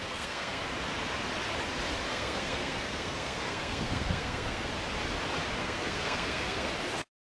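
Steady rushing roar of a tall waterfall, cutting in and out abruptly.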